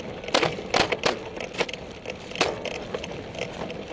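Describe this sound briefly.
Cyclocross bike riding over rough grass: the bike and its camera mount give a steady rattle and rumble.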